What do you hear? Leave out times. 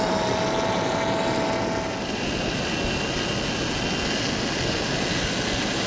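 Fishing drone's propellers whining in flight as it carries the line out, the pitch shifting as it goes; the sound changes abruptly a few times.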